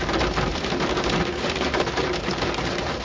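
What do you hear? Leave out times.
Steady rain, with many individual drops striking in quick succession over a continuous hiss.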